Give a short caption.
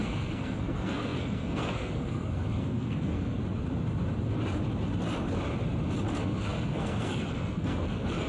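A train running steadily, heard from aboard: a constant low rumble of wheels on rail with irregular clicks and knocks from the wheels over rail joints as it crosses a bridge.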